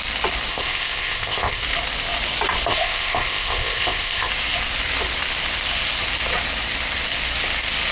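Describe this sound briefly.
Lamb pieces with onion and dried chilli sizzling in a wok as they are stir-fried, with a wooden spatula scraping and tapping against the pan now and then.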